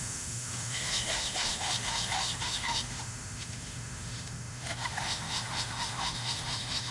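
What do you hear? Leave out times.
A small machined die being rubbed back and forth on abrasive paper to sand a face flat.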